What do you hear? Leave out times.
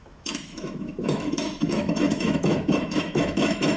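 Stainless steel dent-repair rods and metal tips being handled: sharp metal clicks and clinks, with three longer stretches of fast, even rattling.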